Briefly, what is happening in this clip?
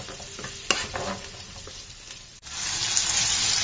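Zucchini, carrot and onion sizzling as they fry in oil in a coated frying pan, with a wooden spatula stirring and scraping against the pan in scattered clicks.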